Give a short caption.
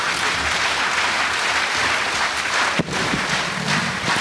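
Audience applauding steadily.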